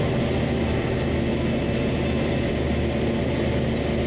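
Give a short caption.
Cessna 172's single propeller engine running steadily at takeoff power as the plane lifts off and climbs out.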